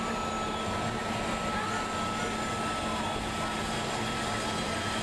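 Steady rushing noise with a constant low hum and a thin high whine running through it, even in level throughout.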